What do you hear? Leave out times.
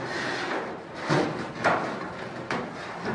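A wooden board knocking and scraping against a thin aluminum wing skin as it is pushed into place to hold the sheet tight.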